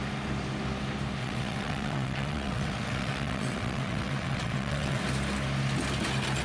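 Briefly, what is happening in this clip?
Diesel engines of a small excavator and a rail-going dump truck running steadily at a distance.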